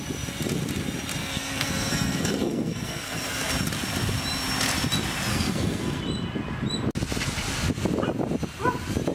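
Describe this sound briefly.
Small electric motor and propeller of a homemade RC seaplane running, a thin high whine that rises and falls in pitch, over a steady low rumble. The sound breaks off abruptly a few times.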